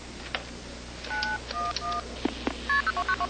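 Touch-tone telephone keypad being dialled: a few separate dual-tone beeps, then a quick run of short beeps near the end, with clicks from the keys and handset.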